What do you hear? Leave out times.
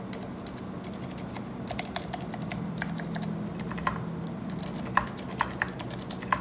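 Typing on a custom aluminium ZealPC Zephyr keyboard fitted with lubed Zilent 65g silent tactile switches on a brass plate, under MT3 Godspeed keycaps: quiet keystrokes in runs.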